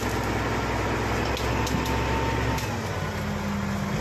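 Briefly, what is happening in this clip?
Shantui SD16 crawler bulldozer's diesel engine running under load as it pushes brush and earth.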